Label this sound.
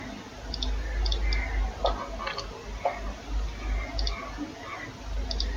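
computer mouse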